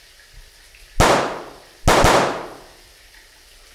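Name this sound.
gunshot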